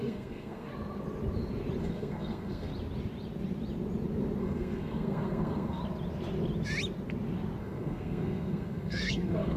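Small birds calling outdoors: faint chirps throughout, and two sharp sweeping calls about seven and nine seconds in, over a steady low background murmur.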